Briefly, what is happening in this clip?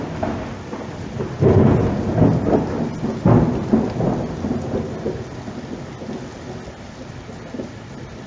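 Thunderstorm.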